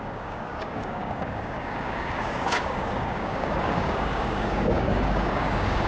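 Road traffic noise that grows steadily louder as a vehicle approaches, with a single light click about two and a half seconds in.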